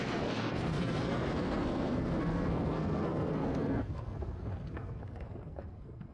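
Loud rushing noise with a low rumble, a fighter jet hit by a missile and exploding, which cuts off abruptly about four seconds in. Quieter wind-like noise with scattered crackles follows and fades.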